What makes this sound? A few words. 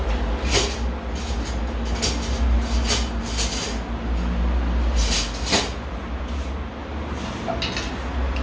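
kitchen utensils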